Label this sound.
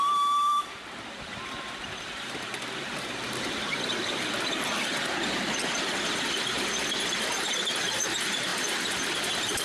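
steam whistle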